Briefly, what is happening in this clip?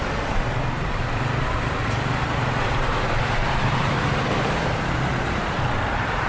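City street traffic.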